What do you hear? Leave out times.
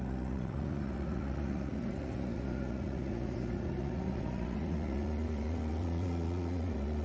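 Engine of a Polaris off-road buggy, heard from on board while driving.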